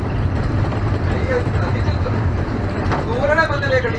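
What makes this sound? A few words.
train horn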